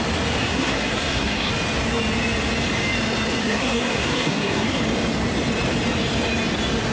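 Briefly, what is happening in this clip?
Freight train of autorack cars rolling steadily past, steel wheels running on the rail with a loud, even rumble and a faint high-pitched wheel squeal.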